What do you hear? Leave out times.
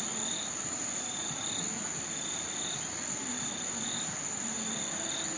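Insects singing: a steady, high-pitched drone.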